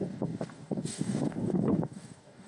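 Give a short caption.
Footsteps through tall dry grass, the stalks rustling and brushing with each step.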